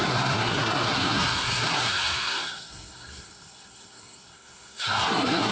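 Surf breaking and washing up a sandy beach: a loud rush of water that dies away about halfway through into a quiet lull, then cuts back in suddenly near the end.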